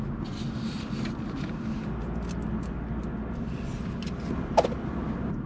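Steady low rumble of road and engine noise inside a moving car's cabin, with faint small ticks scattered through it and one sharp click a little before the end.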